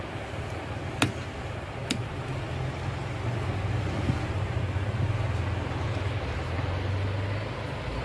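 A steady low rumble of background noise, like road traffic, with two sharp clicks about a second and one and a half seconds in as the UPS's sealed lead-acid batteries and their push-on terminal leads are handled.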